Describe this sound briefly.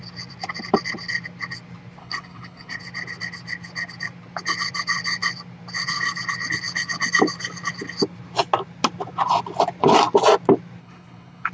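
A small fine-grit (3000) sanding stone rubbed in quick short strokes over lacquer on the chipped rim of a porcelain bowl: a light, rhythmic scratching that comes in spells.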